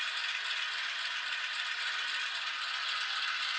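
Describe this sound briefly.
Simulated GE diesel locomotive engine sound from ESU LokSound V5 Micro DCC decoders, played through tiny 9 x 16 mm sugar cube speakers in a pair of N scale Atlas Dash 8-40BW models.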